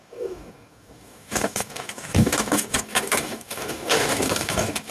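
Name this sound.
rustling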